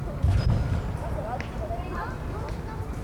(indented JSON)
{
  "title": "berlin, wildmeisterdamm: gropiushaus, innenhof - the city, the country & me: inner yard of gropiushaus",
  "date": "2011-08-03 19:14:00",
  "description": "playing kids, worker lads logs on a truck\nthe city, the country & me: august 3, 2011",
  "latitude": "52.43",
  "longitude": "13.47",
  "altitude": "54",
  "timezone": "Europe/Berlin"
}